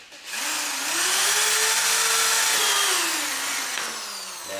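Corded electric drill spinning up to speed, running steadily for about two seconds, then winding down as the trigger is released, with a sharp click near the end.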